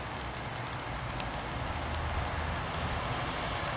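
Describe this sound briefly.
Rain on a city street with traffic: tyre hiss on the wet road builds steadily as a car approaches, over a low engine rumble.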